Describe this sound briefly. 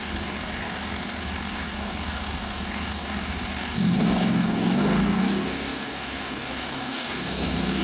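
Norwood portable bandsaw mill's gas engine running at a low, steady speed.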